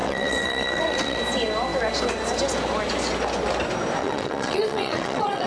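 Many voices chattering in a busy elevator lobby over a low hum. A steady high tone sounds about half a second in and lasts just over a second, and the hum stops about three and a half seconds in.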